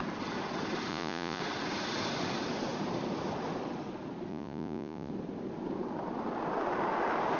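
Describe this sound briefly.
Sea surf washing onto a sandy beach.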